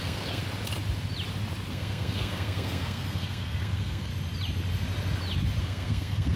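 A bird calling repeatedly in short notes that fall in pitch, about one a second, over a steady low wind rumble, with one sharp click about half a second in.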